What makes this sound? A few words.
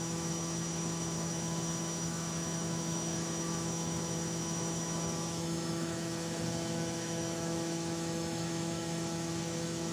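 propeller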